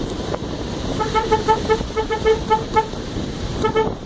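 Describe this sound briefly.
A vehicle horn tooted in a quick run of about a dozen short beeps at one pitch.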